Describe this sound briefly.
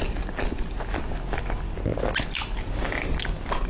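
Close-miked biting and chewing of a flaky, crumbly pastry: irregular crunches and crackles as it is bitten into and chewed.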